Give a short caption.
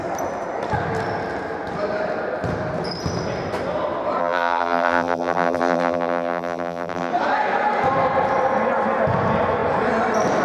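Futsal ball being kicked and bouncing on an indoor court, with sharp knocks and short squeaks, and players' voices calling out, all echoing in a large sports hall.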